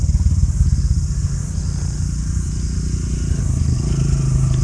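Dirt bike engine running at low revs along a trail. A steady engine note grows louder near the end as another bike approaches.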